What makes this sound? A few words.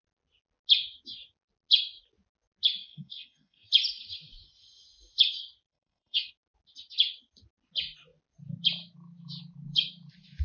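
bird, cat purr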